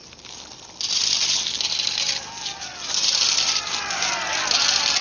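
A shower of tossed coins clinking and jingling together with a crowd cheering, starting loud about half a second in.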